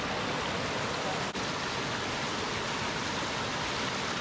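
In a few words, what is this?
creek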